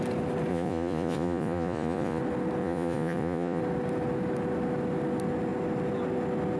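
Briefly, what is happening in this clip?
Airbus A310 cabin noise on approach: a steady rush of airflow with the steady hum of the turbofan engines, heard inside the cabin beside the wing.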